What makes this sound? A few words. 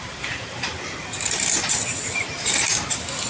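scissors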